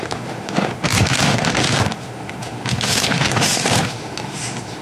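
Crinkly snack-chip bag being torn open and rummaged, in two crackling rustles of about a second each.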